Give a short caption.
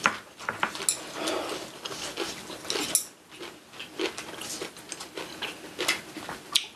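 Close-up eating sounds: chewing of braised pork ribs and aged kimchi, with frequent light clicks of chopsticks and spoons against dishes.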